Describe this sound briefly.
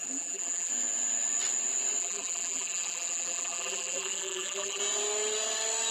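Electric motor and hydraulic pump of a homemade forging press running on a variable-frequency drive, just switched on.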